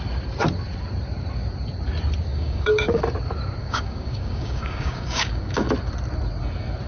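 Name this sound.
metal clinks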